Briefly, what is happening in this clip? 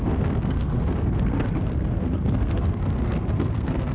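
Loud, steady wind rushing over the microphone of a camera filming from a moving car, mixed with the car's road noise.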